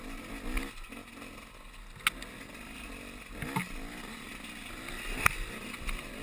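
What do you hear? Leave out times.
Dirt bike engine revving up and down as it is ridden over a rough trail.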